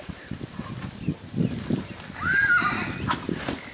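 Ridden horse's hooves thudding on grass in an uneven run of soft low beats, with a short rising-and-falling call about halfway through.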